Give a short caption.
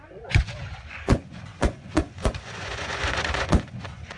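Aerial firework shells bursting in a string of sharp booms, about eight in all.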